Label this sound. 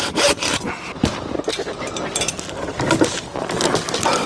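bow saw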